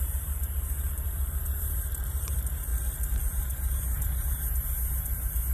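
Steady low rumble of GE diesel locomotives, a rebuilt Dash 9 (AC44C6M) and a Dash 9, each with a 16-cylinder FDL engine, as they slowly pull a freight train into a yard.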